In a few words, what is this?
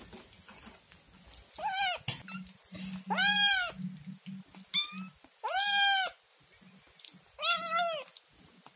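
kitten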